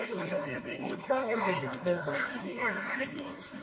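Excited children's voices calling out and chattering over one another, a crowd of young visitors talking at once.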